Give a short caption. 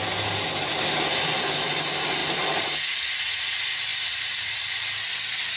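Welding torch modified to burn LPG with compressor air, its flame burning with a steady hissing roar.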